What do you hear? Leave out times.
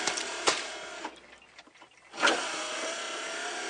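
Small electric motors whirring as a mechanical arm swings a dog-food can to an electric can opener, which cuts it open. The whirring runs in several spells, with short stops and a few sharp clicks between them.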